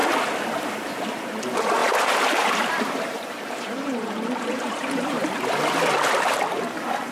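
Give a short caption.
Ocean surf.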